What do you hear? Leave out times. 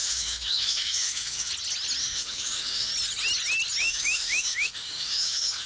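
Loud, dense chorus of many small songbirds chirping and twittering over one another, high-pitched, with quick runs of short repeated notes now and then. It is a bird-catcher's lure recording of noisy small birds, used to call wary birds down.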